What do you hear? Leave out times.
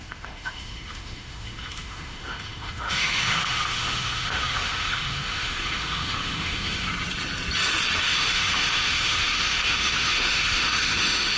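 Sliced pork sizzling in a ridged grill pan over a wood fire, a steady frying hiss.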